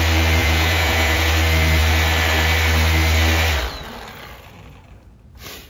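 Flex PXE80 cordless polisher with a 12 mm throw attachment and a 3-inch pad running steadily against car paint, buffing out a paint-transfer mark. It runs as a steady hum, then winds down and stops about four seconds in.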